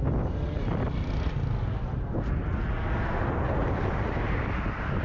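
Motorcycle riding at road speed: a steady low engine rumble under wind rushing over the microphone. Around the middle, a passing vehicle's rush builds up close and then fades.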